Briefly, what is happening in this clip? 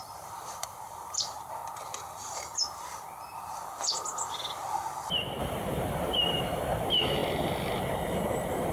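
Birds chirping and singing. First come fast runs of short high chirps.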